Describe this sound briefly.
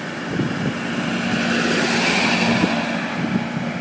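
Mobile crane truck's engine running steadily as it hoists a heavy load, with wind buffeting the microphone.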